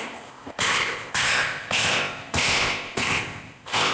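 A hammer striking a chisel into the cement mortar bed under lifted ceramic floor tiles: six regular blows, about one every 0.6 s, each ringing briefly in a small room.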